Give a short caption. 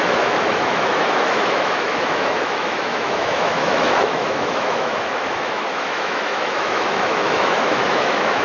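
Baltic Sea surf breaking on a sandy beach: a steady wash of small waves that swells and eases as each one rolls in and runs up the sand.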